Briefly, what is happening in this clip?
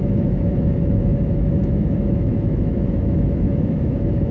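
Steady cabin noise of an Airbus A320neo climbing after takeoff, heard from inside the cabin: a low roar from its Pratt & Whitney PW1100G geared turbofans and the airflow.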